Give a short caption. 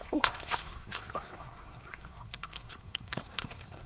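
Irregular wet splashes and slaps in shallow muddy water, from stranded fish flipping on the mud and bare feet wading through the puddle.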